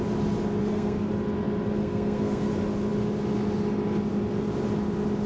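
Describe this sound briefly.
Yamaha outboard motor running at a steady speed with the boat under way, a constant drone that holds one pitch, over the rush of wind and water.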